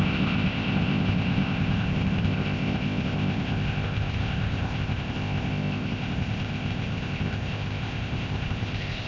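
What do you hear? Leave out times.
Woodland Mills HM130MAX portable bandsaw sawmill running steadily, its gas engine driving the band blade through a log.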